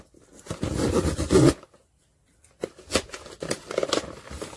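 Small cardboard blind box being opened by hand: flaps lifted, the paper contents rustling and sliding, then scattered light scratches and taps. About one and a half seconds in, the sound cuts to dead silence for roughly a second.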